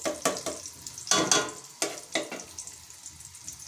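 Sliced onion sizzling in hot oil in a metal pot, being stirred with a steel ladle. Quick scraping strokes of the ladle against the pot run through the first two and a half seconds, the loudest about one and a half seconds in, and then the frying hiss goes on alone. The onion is being fried till lightly golden.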